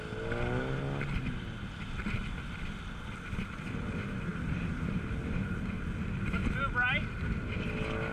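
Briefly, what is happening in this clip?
Wind rushing over a handlebar-mounted camera's microphone on a moving bicycle, over the hiss and rumble of riding a wet street in traffic. Brief pitched sounds cut through it.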